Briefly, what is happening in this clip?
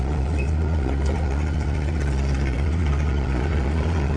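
Mini excavator's diesel engine running steadily, with a few knocks and scrapes from the bucket as it digs.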